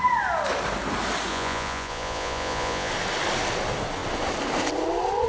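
Water rushing and splashing as a person slides down a plastic water slide and plunges into a pool. A smooth whistle-like tone rises, holds and falls at the start, and again near the end.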